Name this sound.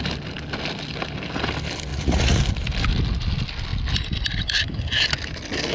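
wind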